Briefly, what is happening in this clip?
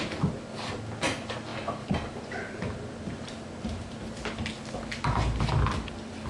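Dogs working at rubber Kong toys and pawing things on a hardwood floor: irregular knocks, taps and clicks.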